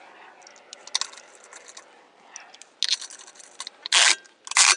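Hand ratchet snugging wheel lug bolts: a few faint ticks first, then from about three seconds in short rasps of pawl clicks, one on each back-stroke, roughly every half second to second.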